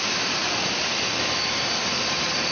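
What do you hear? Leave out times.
Industrial thermoforming machinery running with a loud, steady rushing hiss.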